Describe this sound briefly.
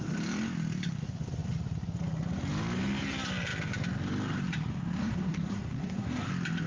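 Trials motorcycle engines running and revving in short bursts as riders pick their way through a section.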